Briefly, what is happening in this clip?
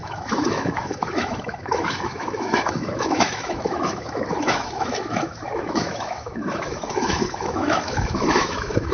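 Floodwater splashing and trickling continuously, with many small, irregular splashes.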